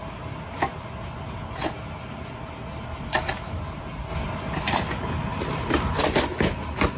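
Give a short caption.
Plastic VHS clamshell case and cassette being handled.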